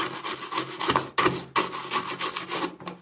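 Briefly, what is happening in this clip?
A paintbrush's bristles scrubbing caked dust off the motor base of an old electric juicer blender in quick, repeated strokes with a few short pauses. Before the scrubbing sets in, there are a few knocks and bumps as the base is handled on a wooden table.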